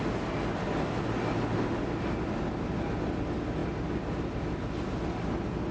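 Star Ferry under way, its engine running steadily: a constant low rumble with an even rushing noise over it.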